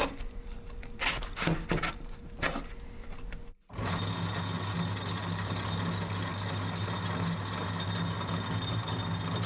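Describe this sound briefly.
A knife slicing a watermelon on a ceramic plate: a run of short, sharp cutting and scraping sounds.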